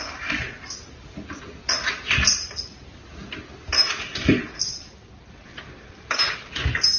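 A cat slipping down wooden stairs on its back one step at a time, with a bump and a rattle about every two seconds, four times.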